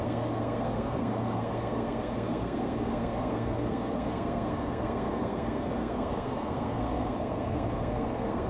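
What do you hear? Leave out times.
Steady low hum and rumble of electric train equipment running at a railway station, with no train moving.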